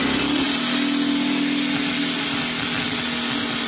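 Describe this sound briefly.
Corded electric drill boring a step drill bit into stainless steel, running steadily at full speed.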